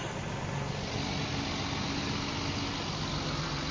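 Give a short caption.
New Holland tractor's diesel engine idling steadily.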